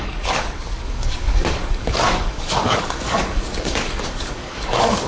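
Irregular sharp thumps and swishes, about eight in all, from fast Chen-style taijiquan moves: foot stamps and quick body movements over a low rumble.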